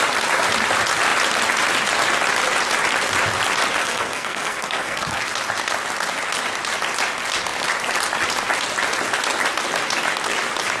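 Large audience applauding steadily, the clapping thinning to scattered claps and dying away near the end.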